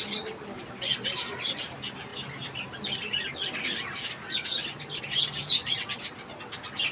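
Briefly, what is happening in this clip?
A flock of caged budgerigars chirping and chattering without pause, many short overlapping high calls.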